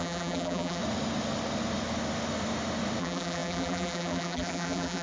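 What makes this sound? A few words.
coffee cleaning machine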